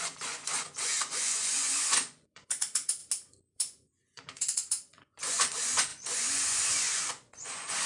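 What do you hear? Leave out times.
Bosch cordless drill-driver, refitted with a lithium battery pack, run in repeated short trigger bursts: the motor spins up and stops again and again. Its torque clutch ratchets while the chuck is held by hand, testing its torque.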